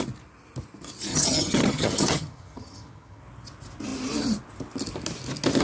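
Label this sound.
utility knife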